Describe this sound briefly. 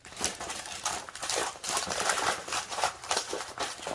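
A large rolled diamond painting canvas being handled and rolled backwards to flatten it: stiff canvas crinkling and rustling in irregular crackles.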